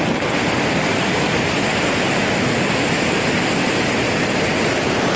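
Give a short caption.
Steady, even rushing of water in the ravine below, unbroken throughout.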